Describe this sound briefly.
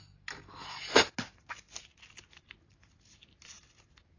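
Hands handling hair accessories and their packaging: several bursts of rustling and crinkling, with scattered sharp clicks and taps in between.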